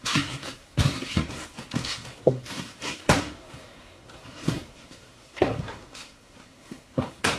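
Irregular knocks and clatters of wooden boards being handled and set down, the long lever board knocking as it is leaned against the wall framing. About a dozen sharp knocks, the loudest a little past the middle and near the end.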